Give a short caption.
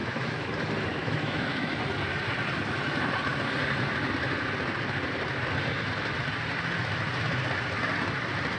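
Model Class 47 locomotive hauling Mk3 coaches round a model railway layout: a steady running noise of motor and wheels on the track.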